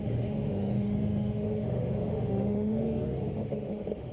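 Tuk-tuk engine running as it drives in traffic, its pitch rising as it speeds up and then easing off after about three seconds.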